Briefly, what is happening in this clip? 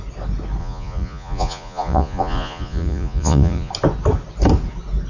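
Computer mouse clicking: about ten separate clicks at irregular spacing.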